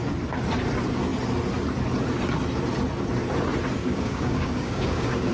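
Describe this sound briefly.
Steady low hum of kitchen background noise, with a few faint clicks of a metal spoon against a marshmallow fluff jar and a glass baking dish as dollops of fluff are scooped out.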